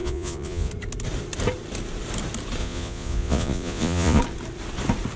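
Plastic garbage bags rustling and crackling as gloved hands push through them and pull out items, with many short sharp crinkles. A faint steady hum runs underneath.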